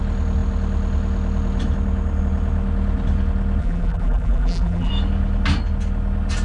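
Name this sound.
skid steer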